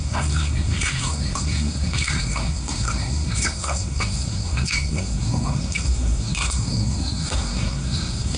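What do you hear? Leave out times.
Close-up chewing and biting of a person eating a mouthful of rice with bamboo-shoot vegetables, with scattered sharp clicks as the metal spoon taps the glass bowl now and then.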